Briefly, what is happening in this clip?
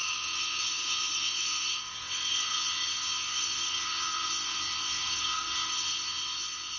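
Electric angle grinder with its disc held on the welded steel hub ring of a tractor wheel plate, grinding the weld with a steady, loud, high whine.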